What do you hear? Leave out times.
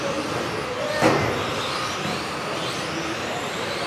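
Radio-controlled model racing cars lapping a carpet track, several motors whining with pitch that rises and falls as the cars speed up and brake.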